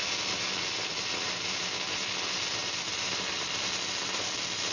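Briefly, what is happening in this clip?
Electric arc welding a run along a new steel wear edge on a loader bucket.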